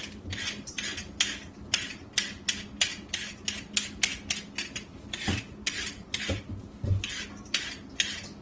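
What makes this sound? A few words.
vegetable peeler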